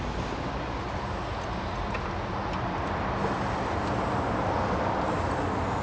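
Steady low background hum of outdoor ambience, even throughout, with no distinct knocks or clanks.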